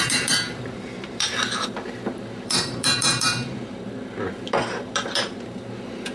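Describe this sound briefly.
Spoon clinking against the pot while macaroni and cheese is stirred: irregular sharp clinks, some single and some in quick runs of three or four.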